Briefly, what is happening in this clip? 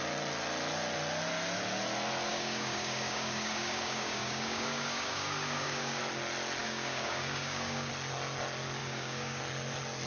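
Supercharged engine of a tractor-pulling vehicle running at a steady note.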